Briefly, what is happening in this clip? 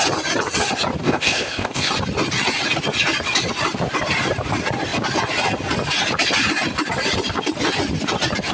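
Passenger train moving along the track, heard from an open coach doorway: a steady loud rumble with rapid clatter.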